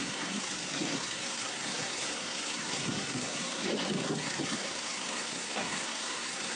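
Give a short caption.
Fishing boat's engine running steadily.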